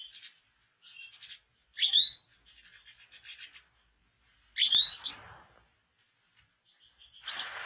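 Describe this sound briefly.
European goldfinches twittering and chirping, a busy run of short high notes.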